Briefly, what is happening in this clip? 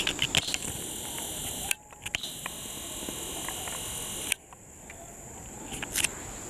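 Soft crunching footsteps on dry grass and leaves.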